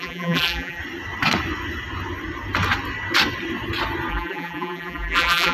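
About five short scuffs and rustles, the loudest near the end, over a faint steady high-pitched tone.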